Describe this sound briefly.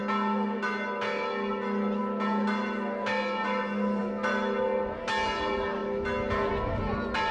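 Church bells ringing.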